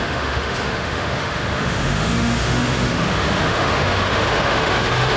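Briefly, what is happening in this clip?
Heavy tractor unit's diesel engine pulling a lowboy trailer loaded with a railway car, approaching slowly over road traffic noise.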